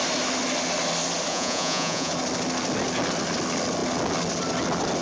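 Bell helicopter's turbine engine running with the main rotor turning while it sits on the ground. A steady, loud rushing noise with a steady low hum underneath.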